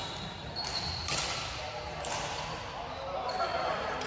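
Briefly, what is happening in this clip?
Badminton rally: sharp racket strikes on the shuttlecock at irregular intervals, with brief high squeaks of shoes on the court floor, echoing in a large sports hall. Voices can be heard in the background.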